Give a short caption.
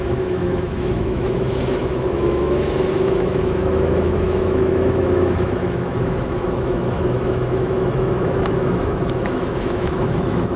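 Car engine and road noise heard from inside the cabin while driving, a steady engine hum with low rumble.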